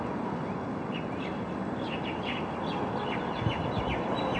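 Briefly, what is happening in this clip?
Birds chirping: a run of short, quick chirps over a low, steady outdoor background.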